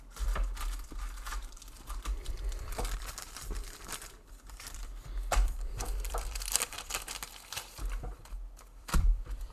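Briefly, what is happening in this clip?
Plastic card sleeves and their packaging crinkling and rustling as they are handled, with scattered light clicks and a few low bumps.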